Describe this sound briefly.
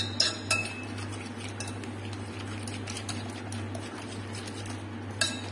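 A spoon clinking against a glass bowl as egg is beaten into a wet potato and herb mixture.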